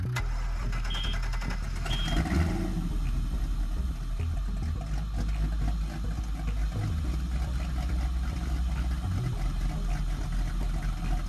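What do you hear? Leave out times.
Volvo Penta 7.4 GSi big-block V8 marine engine running on a bench test run out of the boat, mostly steady.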